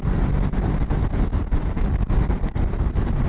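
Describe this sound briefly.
Motorcycle under way at road speed: a steady engine note mixed with wind noise on the microphone.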